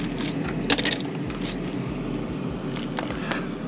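Ice cubes clattering and cracking as they are grabbed from a freezer and piled onto metal parts to chill them. A few sharp clicks sound over a steady rushing background noise.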